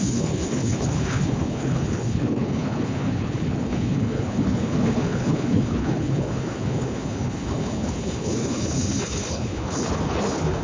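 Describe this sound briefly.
Long freight train of enclosed autorack cars rolling steadily past, the wheels rumbling on the rails with a high-pitched wheel squeal that comes and goes.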